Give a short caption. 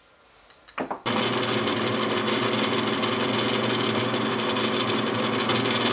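A few short clicks.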